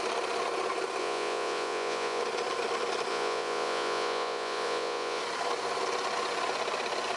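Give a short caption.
Axminster Workshop AW405FS scroll saw running steadily, its reciprocating blade cutting a small shape out of thin wood.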